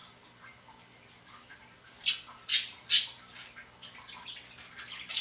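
Sparrows chirping: three loud, short, high chirps in quick succession about two to three seconds in, another about five seconds in, and fainter chirps scattered around them.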